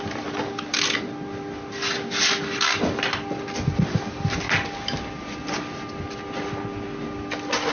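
Pro clima Tescon Vana airtightness tape being pulled off its roll and cut to length: several short rustling noises and one sharp click about four and a half seconds in, over a faint steady hum.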